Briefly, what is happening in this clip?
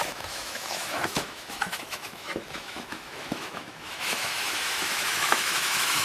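Cardboard packaging being handled, with scattered light taps and rustles.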